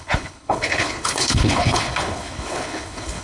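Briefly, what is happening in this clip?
Scattered light clicks and clatter of hand tools being handled, irregular and a few at a time with short pauses, while a magnetic pickup tool is fetched to lift a spark plug out of its well.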